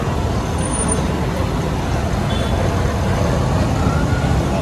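Steady low rumbling roar with a hiss over it, from a street stall's big gas burner and a large kadai of Mysore bondas deep-frying in oil.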